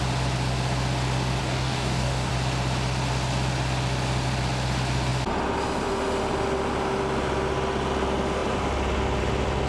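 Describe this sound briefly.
Truck-mounted spray-injection pothole patcher running, with a steady engine hum under a loud rushing of blown air.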